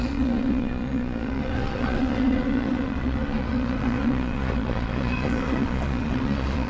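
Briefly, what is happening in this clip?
Double-stack intermodal well cars rolling past at about 15 mph: a continuous rumble and rattle of steel wheels on the rails, with a steady hum running under it.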